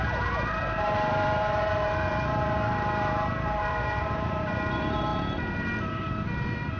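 Several fire-brigade ambulance sirens sounding at once in stopped traffic. One wails down and back up in pitch near the start, over many overlapping steady tones and a low traffic rumble, and the tones thin out somewhat toward the end.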